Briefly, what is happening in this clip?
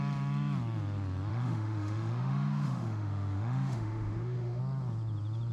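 Petrol brush cutter (grass trimmer) engine running, its pitch rising and falling over and over as it revs while cutting grass.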